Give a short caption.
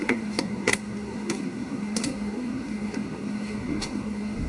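Small scattered clicks and taps of wires and a plastic wire nut being handled and twisted against a dishwasher's sheet-metal junction box.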